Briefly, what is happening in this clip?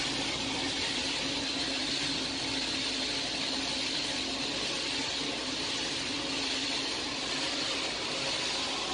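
Homemade grain loader running: grain streaming through a long steel pipe and spraying onto a grain pile, a loud steady hissing rush over a low machine hum.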